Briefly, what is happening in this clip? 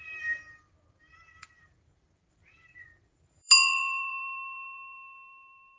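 A few short, faint cat meows.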